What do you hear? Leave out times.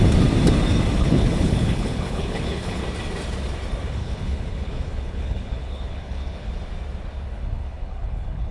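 A small yellow rail work vehicle with a loading crane, hauling flat wagons, passes by on the track.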